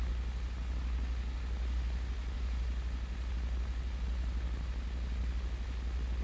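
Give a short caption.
Steady low hum with faint hiss, unchanging throughout: the background noise of an old film soundtrack.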